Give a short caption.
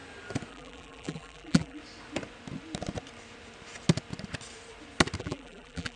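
Typing on a computer keyboard: irregular key clicks at an uneven pace, some strokes noticeably louder than others.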